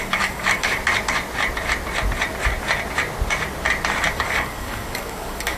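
Light metallic clicks, about three or four a second, from work at the front wheel hub of a folding electric bike as the wheel is being fitted.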